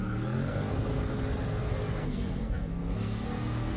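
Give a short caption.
1969 Camaro's engine heard from inside the cabin, accelerating up through the gears.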